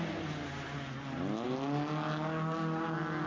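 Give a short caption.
Rally car four-cylinder engines, a Proton Satria among them, revving hard and falling away through gear changes and lifts as the cars slide through a loose gravel stage, with tyres scrabbling on the dirt.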